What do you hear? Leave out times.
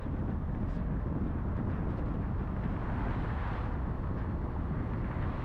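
Steady road noise of a car driving along a city street.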